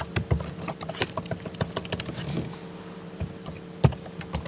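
Typing on a computer keyboard: a quick run of key clicks that thins out after about two seconds, then a few scattered keystrokes.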